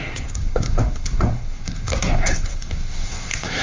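Typing on a computer keyboard: keys clicking at an irregular pace as a file name is typed.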